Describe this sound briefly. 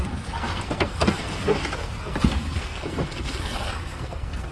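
Wind buffeting the microphone, with scattered knocks and clatter from a small aluminum jon boat and the gear in it as it is handled.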